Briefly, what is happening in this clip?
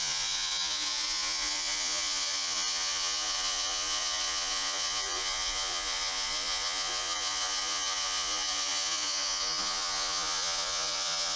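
Small electric motor running steadily, turning the white wheels and wooden coupling rods of a homemade model train mechanism: a continuous mechanical whirr with no break.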